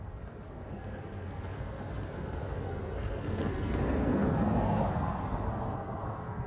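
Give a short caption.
A road vehicle passing over the concrete bridge.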